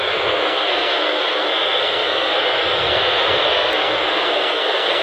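Handheld amateur radio receiver giving out a steady hiss of FM static with its squelch open, while tuned to the ISS slow-scan TV downlink; no clear picture tones stand out. Wind rumbles on the microphone underneath.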